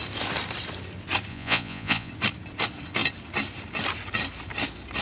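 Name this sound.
sickle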